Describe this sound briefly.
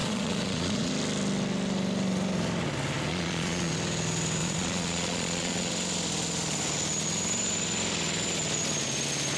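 Modified pulling tractor's diesel engine running flat out under the load of the sled, its pitch slowly dropping as the pull goes on.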